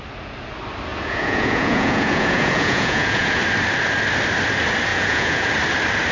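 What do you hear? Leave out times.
Tohoku Shinkansen E2-series high-speed train passing through a station without stopping.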